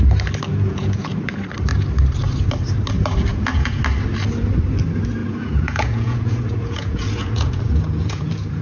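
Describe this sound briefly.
Hard plastic toy cookware and dishes being handled: scattered light clicks, knocks and scrapes as the pieces touch and slide against each other, over a steady low rumble.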